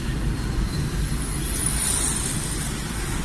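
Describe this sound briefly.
A car being driven: a steady low rumble of engine and tyre noise heard from inside the cabin.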